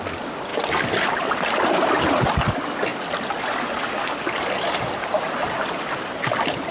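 Small waves lapping and trickling at the water's edge, an uneven run of splashes and drips that grows louder for about a second, a little under one and a half seconds in.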